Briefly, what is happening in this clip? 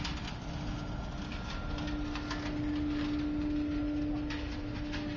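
Large biomass sawdust burner firing full out: a steady low roar of the flame jet and its air blower, with a constant tone running through it and frequent sharp crackles.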